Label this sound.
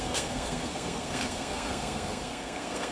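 circuit breaker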